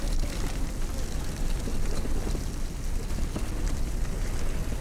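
Bicycle tyres rolling over a muddy, gritty trail, a steady hiss and crackle with many small ticks from grit and stones, under a low rumble of wind on the microphone.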